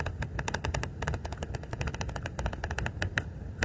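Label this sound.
flip book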